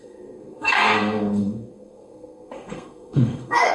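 A loud bark-like animal call about a second in, lasting about a second, followed by two shorter, quieter calls near the end.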